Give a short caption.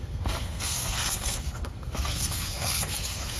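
Paper sticker sheets handled and slid against one another, a continuous rustle with frequent light taps and flicks of the paper edges.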